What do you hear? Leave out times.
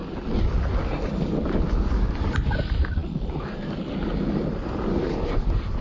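Wind buffeting the microphone over the rumble of a full-suspension mountain bike rolling fast down a dirt trail.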